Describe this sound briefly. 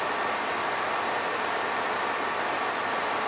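Steady hiss and hum of a stationary electric train's onboard equipment at a station platform, with two faint high steady tones running through it.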